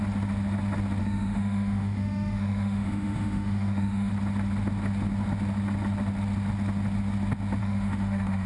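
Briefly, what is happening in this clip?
Mercury Racing 250XS 3.0-litre two-stroke V6 outboard running at a steady speed under way, heard from on board the boat.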